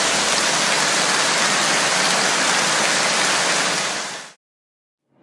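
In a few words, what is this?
wind noise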